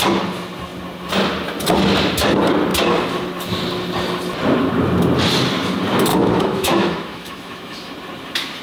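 Metal-forming press shaping stainless steel sink strainers: a steady machine hum with repeated sharp metal clanks and thuds from the die and the handled parts, about ten knocks in all, thinning out near the end.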